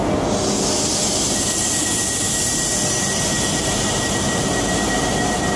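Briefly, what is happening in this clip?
The Network Rail New Measurement Train, an HST with Class 43 diesel power cars, rolls slowly past the platform with a steady rumble of wheels on rail.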